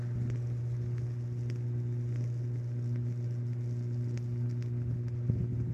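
Downed, still-live power line arcing to the ground: a loud steady electrical buzz with scattered crackles and snaps. The sputtering grows heavier and louder near the end.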